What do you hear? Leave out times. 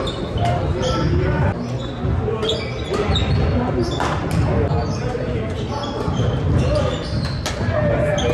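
Badminton rally.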